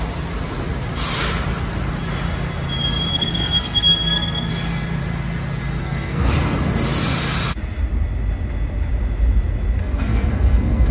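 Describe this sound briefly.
New York City subway D train approaching through the tunnel and entering the station.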